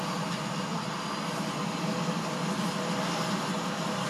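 Leonardo AW169 helicopter's turbine engines running during start-up, with the main rotor turning: a steady low hum with a few held tones above it. Heard from indoors through glass.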